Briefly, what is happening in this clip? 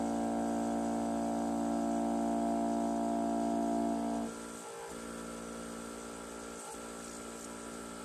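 Brute 10-gallon electric air compressor running steadily on its first start after a new head gasket and reed valve, its pump filling the tank with air. The pump head is uncovered, with the cowling off.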